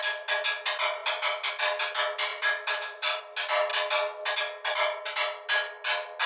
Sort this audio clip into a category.
Sound effects > Human sounds and actions